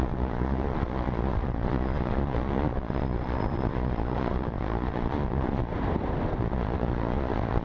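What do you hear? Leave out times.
Steady rush of wind buffeting a helmet-mounted camera on a Yamaha XT660Z Ténéré motorcycle riding at speed, with the bike's single-cylinder engine running under the wind noise.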